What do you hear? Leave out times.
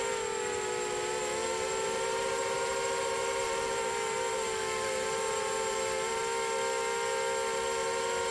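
Quadcopter's motors and propellers whining steadily, several close tones that waver slightly in pitch as the throttle shifts, heard very close from a camera mounted on the craft.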